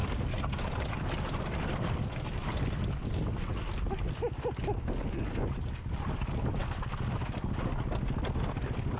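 Off-road motorcycle engine running, with wind noise on the microphone.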